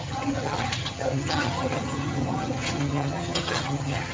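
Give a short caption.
Crab pieces sizzling in a wok as they are stir-fried.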